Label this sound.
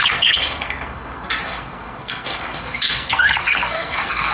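budgerigar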